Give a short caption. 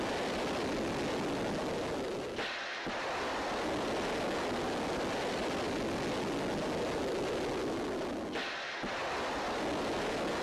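Rocket exhaust of ballistic missiles lifting off: a loud, steady rushing rumble.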